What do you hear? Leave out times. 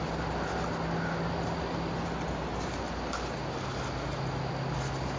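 Thread being pulled through a leather sheath's stitch holes and the leather being handled, heard as a few faint scratchy ticks over a steady low hum.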